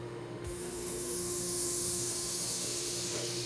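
A hiss like escaping air or a spray starts abruptly about half a second in and carries on, slowly fading, over a steady electrical hum.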